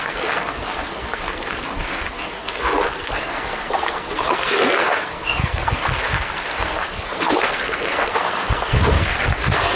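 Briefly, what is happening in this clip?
Small waves lapping and splashing against a lakeshore at an uneven pace.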